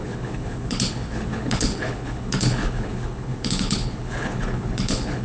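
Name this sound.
computer mouse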